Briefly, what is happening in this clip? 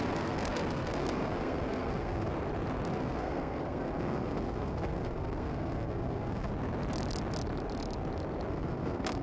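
Loud, steady wind rushing over the microphone of a rider on a moving electric scooter, with the ride's road noise underneath and no clear motor tone.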